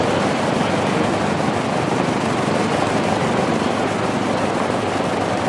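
Lockheed P-38F Lightning's twin Allison V-1710 liquid-cooled V-12 engines running steadily on the ground, both propellers turning, with no revving.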